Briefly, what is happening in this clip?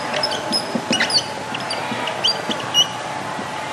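Whiteboard marker squeaking in short, high chirps as words are written on the board, with a few light taps of the pen tip.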